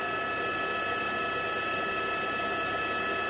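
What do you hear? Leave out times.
Steady drone of an aircraft's engine heard from on board, with several high steady whining tones over an even rushing noise that does not change.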